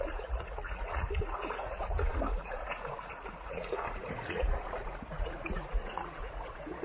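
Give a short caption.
Shallow mountain creek running over stones, a steady rush of water.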